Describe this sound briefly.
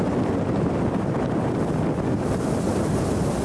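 A 90 hp outboard motor runs steadily at speed, pushing a small motorboat, mixed with wind buffeting the microphone and water rushing past the hull.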